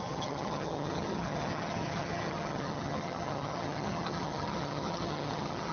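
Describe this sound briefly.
Lorry's diesel engine running steadily with tyre noise on a wet road, heard from inside the cab as the truck moves off.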